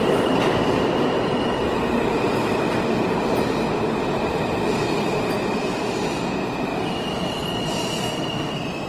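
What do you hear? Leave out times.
R160 subway train running into the station and slowing.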